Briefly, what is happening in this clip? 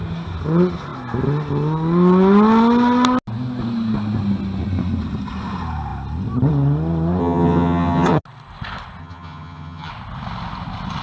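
Rally cars' engines revving hard and changing gear as they pass, the pitch repeatedly climbing and dropping, heard in several short edited clips that cut off abruptly.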